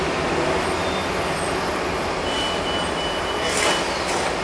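Freight train's loaded hopper cars rolling along the track, a steady rumble with a thin high squeal from the wheels partway through and a single sharp knock about four seconds in.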